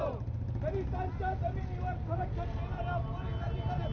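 Several people in a crowd talking, over a steady low rumble of road traffic.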